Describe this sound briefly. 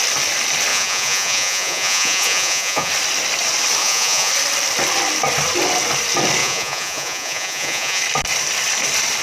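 Steady sizzle of food frying in a pan, with a few light clicks and taps scattered through it.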